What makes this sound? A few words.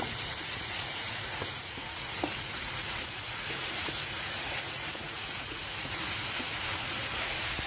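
frying food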